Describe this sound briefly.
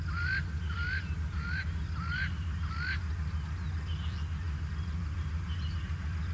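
Red-billed hornbill calling.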